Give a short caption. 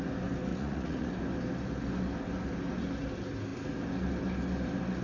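Panasonic 8.5 kg top-load washing machine with TD inverter motor running its wash cycle: a steady motor hum with water and suds churning in the tub.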